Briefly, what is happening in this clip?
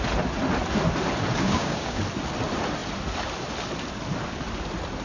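Wind blowing across the microphone over the steady wash of the sea on a beach, with no clear breaks or single waves.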